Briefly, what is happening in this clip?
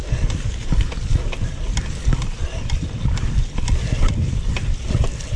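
Mountain bike being ridden over a forest trail: a steady low rumble of wind buffeting the microphone and tyres on the ground, with frequent small knocks and rattles as the bike goes over bumps.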